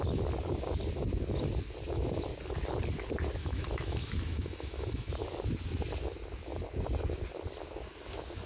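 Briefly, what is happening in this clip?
Cats crunching dry kibble: many small irregular crunches and ticks over an uneven low wind rumble on the microphone.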